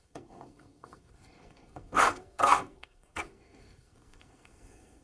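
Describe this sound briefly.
Plastic cable cover scraping and rubbing as it is wrenched loose with tongue-and-groove pliers.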